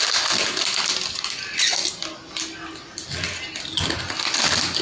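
Foil chips packet of Lay's crinkling and rustling as a chip is pulled out by hand: a run of light, irregular clicks with short pauses.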